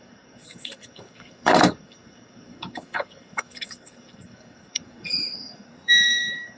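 Light clicks and taps of small tools at a micro-soldering bench, with one short loud rush of noise about two seconds in. Near the end come two short beeps, each held on one steady pitch, the second fading out.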